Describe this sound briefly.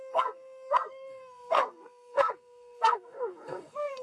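An Irish wolfhound and a man howling together.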